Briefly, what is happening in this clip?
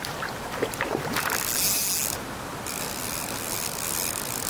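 A fly reel's click-pawl drag ratcheting as line runs off it, in bursts.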